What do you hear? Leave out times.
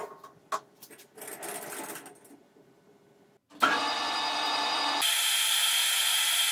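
Metal lathe.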